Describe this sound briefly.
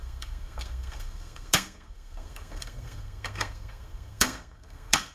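Hand pop-rivet gun squeezed repeatedly, setting rivets in a plastic panel, with light ticks from the handle and three sharp snaps as rivet mandrels break off.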